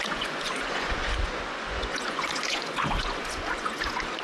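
River water flowing and splashing, with scattered small splashes and a few low bumps.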